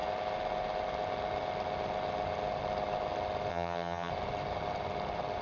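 Three-phase induction motor running on single-phase power through a 13 µF capacitor: a steady hum with a constant mid-pitched whine. It is running slow and overheating on the mismatched supply.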